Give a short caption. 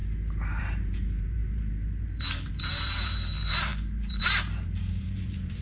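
DeWalt cordless drill run in short bursts with a high-pitched motor whine.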